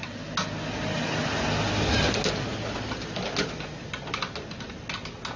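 Small clicks and taps of hand tools and plastic fuel-system parts as the fuel filter is worked out of a Honda GX35 brush cutter's fuel tank. A longer scraping noise comes about one and a half seconds in.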